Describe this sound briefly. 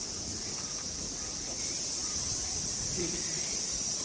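Steady, high-pitched insect chorus of late summer, unbroken throughout, with faint distant voices of people underneath.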